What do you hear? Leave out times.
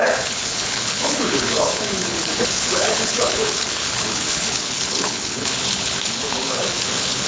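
Samgyeopsal (pork belly) sizzling and crackling as it cooks, with voices in the background.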